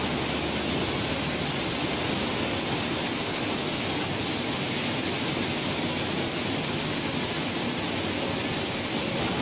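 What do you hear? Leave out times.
PET-bottle juice filling line running: a steady rushing hiss from the rotary filler and conveyors, with no distinct clanks or beat.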